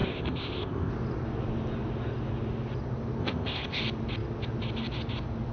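Distant diesel locomotive idling with a steady low drone. Clusters of short, high chirps come over it near the start and again about two-thirds through.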